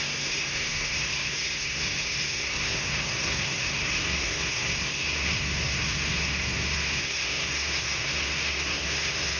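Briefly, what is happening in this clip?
CNC vertical machining centre milling a steel mould for melamine mugs.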